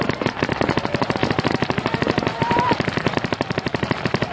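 Many paintball markers firing at once in a dense, unbroken rattle of rapid pops, several a second, overlapping from different distances.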